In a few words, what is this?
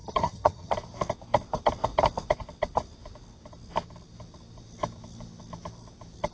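clicks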